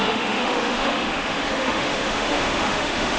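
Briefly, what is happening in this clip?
A-10 Thunderbolt II's twin TF34 turbofan engines, loud and steady overhead.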